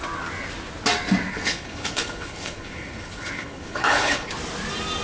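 A metal ladle clinking against a metal frying pan several times, with a louder knock about four seconds in.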